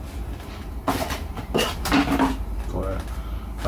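A few short knocks and clicks of handling, the loudest cluster about two seconds in and one more near the end, over a steady low room hum.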